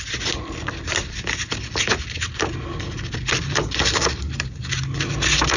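Paper pattern pieces rustling and crackling in the hands as clear tape is pressed along the join between two printed pattern parts, with irregular sharp crackles throughout.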